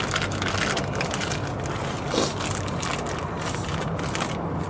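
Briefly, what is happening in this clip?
Plastic wrapping crinkling and crackling as it is handled: a run of irregular crackles.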